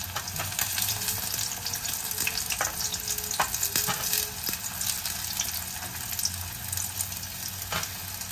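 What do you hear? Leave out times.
Starch-coated fish slices deep-frying in a small saucepan of hot oil.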